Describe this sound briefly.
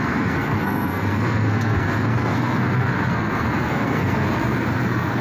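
Steady road traffic noise from a busy multi-lane road: a constant wash of car tyre and engine sound.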